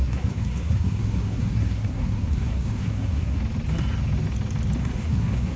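A boat's motor running steadily at low revs.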